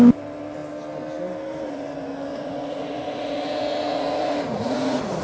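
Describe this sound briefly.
Rally cars on a gravel special stage, engines at full throttle: revs climbing and dropping sharply through gear changes and lift-offs.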